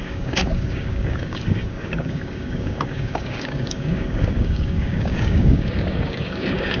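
Water slapping against a plastic sit-on-top kayak's hull, with a low rumble of wind on the microphone and a few sharp clicks from the rod and reel being worked.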